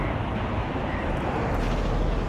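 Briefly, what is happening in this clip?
Steady road traffic noise from a busy street, with no clear single event standing out.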